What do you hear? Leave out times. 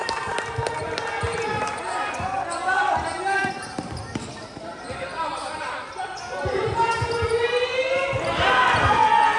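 A basketball bouncing repeatedly on a hard court floor during play, with players' voices calling out over it.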